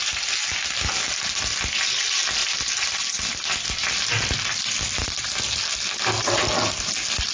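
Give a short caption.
Fresh curry leaves sizzling in hot oil with mustard seeds and chana dal in a small iron pan, a dense hiss with many sharp crackling pops: a South Indian tempering being fried.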